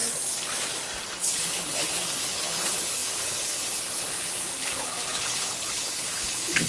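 Tap water gushing onto a plastic cutting board, starting abruptly as the tap is opened and then running steadily while gloved hands rinse cut sea cucumber pieces under the stream. A single short knock comes near the end.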